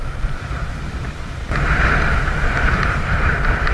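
Wind buffeting the microphone and tyre rumble from a mountain bike rolling along a lane, a steady higher hiss joining in a little under two seconds in.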